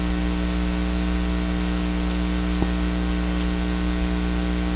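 Steady low electrical hum over a background hiss, the mains hum and noise of the recording setup, with one faint click a little under three seconds in.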